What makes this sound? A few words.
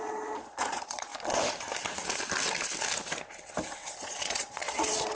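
machine hum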